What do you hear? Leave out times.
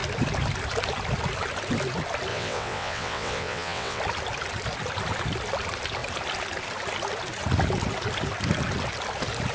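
Steady rushing of flowing river water, a continuous even hiss with occasional low rumbles.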